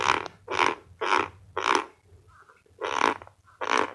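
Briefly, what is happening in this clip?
A person coughing in short bursts.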